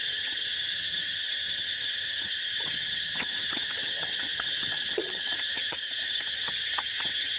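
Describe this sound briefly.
Steady, high-pitched chorus of insects, unbroken throughout. A few faint clicks and knocks come through it, from a ladle and bowls being handled at the cooking pan.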